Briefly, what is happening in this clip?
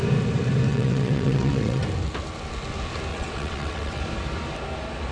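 Green Mountain Grill pellet grill running, a steady low rumble with a faint hum from its fan.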